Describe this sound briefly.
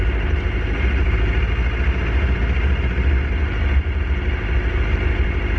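Motorcycle engine running steadily at low revs while riding slowly.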